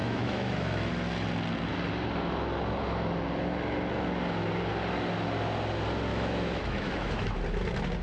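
Mud truck engines running hard at high revs as the trucks plough through deep mud. The engine note changes about six and a half seconds in, as a different truck is heard.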